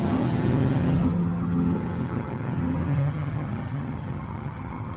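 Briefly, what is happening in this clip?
A car engine revving as the car accelerates past, its pitch climbing.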